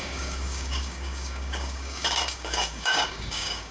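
A few short, sharp clinks with a brief ringing tone, bunched in the second half, over a low steady hum.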